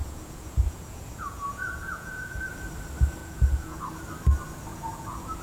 Soundscapes > Nature
Birdsong (train passes @ 2:45)
There are a few banging noises on the mic during the first minute, the rest is uninterrupted. Train passes around 2.45. Long and clear Kookaburra calls at 5.35. Recorded in a suburban backyard in Brisbane, south east Queensland, Australia.
birds, birdsong, brisbane, field-recording, nature, suburban